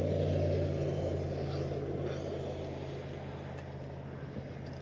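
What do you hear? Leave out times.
Road traffic passing.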